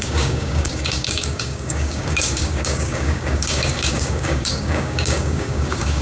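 Mustard seeds popping in hot oil in a small steel tempering pan, scattered sharp irregular pops over a low steady hum. The oil is hot enough for the seeds to splutter, the tempering (tadka) stage.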